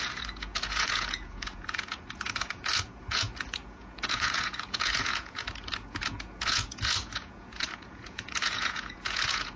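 A 4x4 Rubik's cube's plastic layers being turned by hand in a quick, irregular run of moves for an edge-parity algorithm: scraping slides of the layers punctuated by sharp clicks.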